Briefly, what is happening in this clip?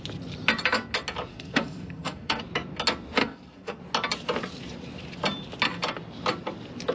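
Ratchet wrench clicking in quick runs as bolts under a car are turned, with occasional metal clinks.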